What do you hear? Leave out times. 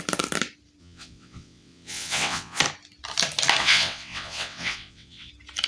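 Hard plastic toy building pieces clicking and clattering as they are handled and set down, in irregular bursts with quiet gaps, mixed with longer rustling and crinkling from the packaging and cards.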